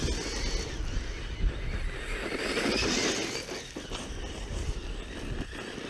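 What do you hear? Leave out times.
Arrma Kraton V4 6S RC monster truck running on gravel: its brushless motor whines and its tires hiss and crunch over the stones.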